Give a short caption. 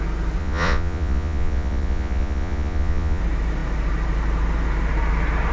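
Steady low rumble of a car idling in traffic, heard from inside its cabin.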